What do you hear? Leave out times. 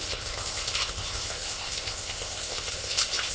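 A knife scraping and shaving the ridges off an angled luffa gourd.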